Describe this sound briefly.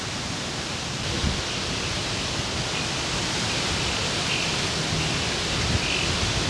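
Tropical-storm wind gusting through trees with rain, a steady rushing hiss.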